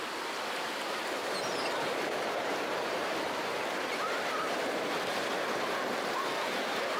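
Small Black Sea waves washing steadily onto a pebble beach, with a few faint short calls in the second half.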